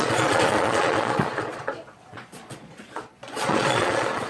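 Pull-start attempts on a Poulan Pro push mower's small engine, rigged to run on fuel vapor instead of its carburetor: the starter rope is pulled twice and the engine turns over without catching. The owner suspects too much air or an air leak somewhere.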